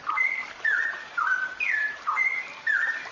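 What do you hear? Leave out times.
Straw-headed bulbul (cucak rowo), given by the uploader as a female, singing a long unbroken run of short, quick whistled notes that rise and fall around the same pitches, with no pause.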